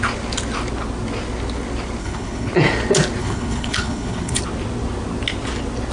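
Chewing and crunching on a sweet potato snack stick: a few scattered crunches, the loudest two close together about two and a half seconds in.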